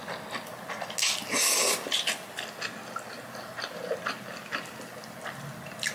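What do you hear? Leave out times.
Close-miked mouth sounds of eating spicy instant noodles.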